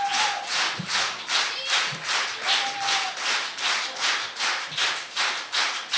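Audience clapping in unison, a steady rhythmic applause at about three claps a second.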